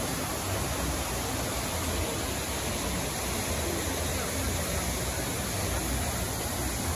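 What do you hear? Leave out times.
Artificial rock waterfall: a steady rush of water cascading down terraced rocks into a pool.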